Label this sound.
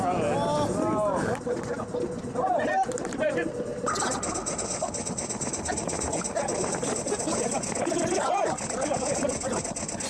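voices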